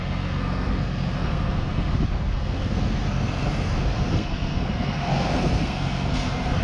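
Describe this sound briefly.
John Deere combine running close by, unloading wheat from its auger into a grain trailer: a loud, steady engine drone with the rush of the machinery over it.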